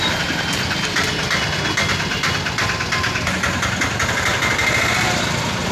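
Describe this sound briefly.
A vehicle engine idling steadily, with a fast clatter of clicks over it.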